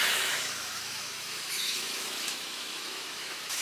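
Roadside street noise: traffic running by, with faint voices.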